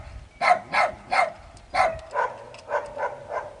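A dog barking repeatedly, about nine short barks at roughly two a second.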